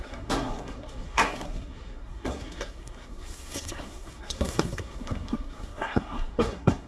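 Irregular knocks and clunks, about a dozen spread unevenly, over a steady low rumble.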